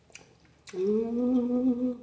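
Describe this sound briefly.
Soft chewing and mouth clicks of a woman eating spaghetti with sausage.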